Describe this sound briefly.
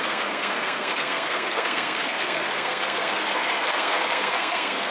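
N gauge model trains running on the layout's track: a steady, hiss-like whirr of small wheels and motors.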